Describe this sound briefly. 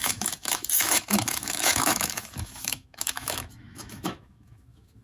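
Foil trading-card pack being torn open and its wrapper crinkled.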